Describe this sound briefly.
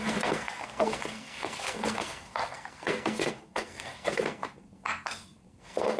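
Silicone pop-it fidget toys being handled and their bubbles pressed by fingers: quick, irregular pops and clicks with short pauses in between.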